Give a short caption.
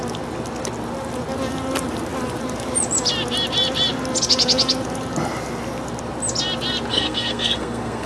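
Honeybees buzzing steadily around an open top-bar hive.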